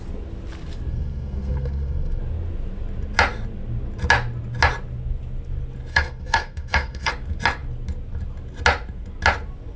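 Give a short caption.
Kitchen knife chopping on a bamboo cutting board.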